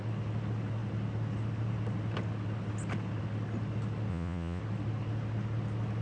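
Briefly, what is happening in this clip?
An idling vehicle gives a steady low hum under a steady hiss.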